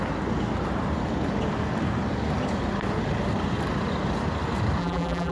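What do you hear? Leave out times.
Steady city street traffic noise.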